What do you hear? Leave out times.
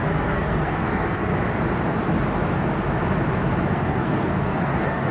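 Steady background noise, with light ticks and taps of chalk on a blackboard while writing.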